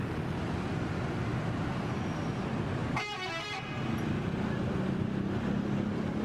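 Traffic noise and a coach's diesel engine running, with a brief horn toot about two and a half seconds in, lasting under a second and falling in pitch over a few notes. The engine hum grows stronger in the second half as the Scania K410 coach comes nearer.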